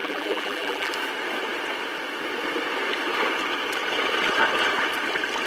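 Sea water washing and gurgling among shoreline rocks in a steady wash, with a faint knock about four seconds in.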